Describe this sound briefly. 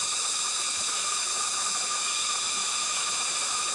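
Steady high-pitched insect chorus, many layered droning bands like cicadas in the tree canopy.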